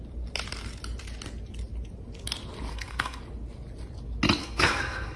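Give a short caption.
Two cats crunching dry kibble from a shared bowl: irregular crisp crunches.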